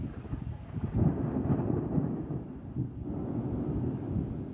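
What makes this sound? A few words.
thunder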